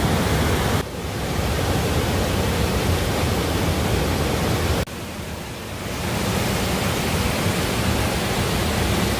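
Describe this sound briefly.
Waterfalls pouring over rock into foaming pools: a loud, steady rush of falling water with no tone in it. It dips briefly a few times as it cuts from one fall to another.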